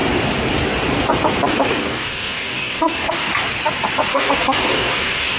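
Chickens clucking softly: a few short calls about a second in, then another run of them from about two and a half to four seconds in.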